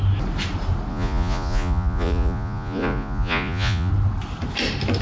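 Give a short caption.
Light metallic clicks and clinks of small steel parts being handled as a cam spacer and an adjustable cam gear are fitted onto the camshaft nose.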